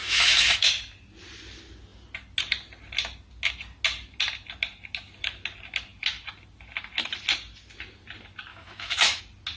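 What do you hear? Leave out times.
Irregular light clicks and taps of steel bolts and metal sofa-bed frame parts being handled and fitted by hand into a wooden plinth, with a couple of brief scraping rustles. A faint steady low hum runs underneath.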